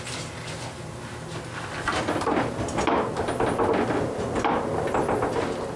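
Blacksmith's iron tongs and stock clinking and scraping at the coal forge. The clatter begins about one and a half seconds in, with a few sharp clanks among lighter knocks.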